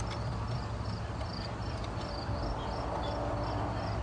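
Cricket chirping steadily, about three short chirps a second, over a low steady hum, with a few faint clicks from handling the light fixture's mounting parts.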